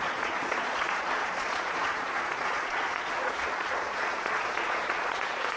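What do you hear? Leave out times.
Audience applauding: a large crowd clapping steadily and densely.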